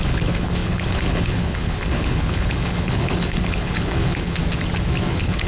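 Domestic cat lapping water from a shallow bird bath: faint, quick, irregular wet clicks of its tongue at the water surface.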